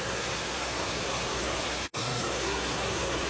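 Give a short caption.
Portable band sawmill running and cutting a log: its engine and band blade make a steady, loud mechanical noise.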